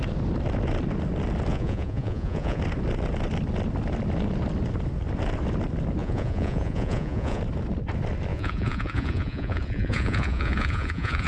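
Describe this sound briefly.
Wind buffeting the microphone on a fast mountain-bike descent, with the tyres crunching over loose gravel and the bike clattering over bumps.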